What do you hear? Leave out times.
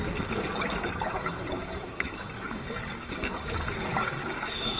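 Scuba diver breathing through a regulator underwater, about four breaths: each a short high hiss of the inhale.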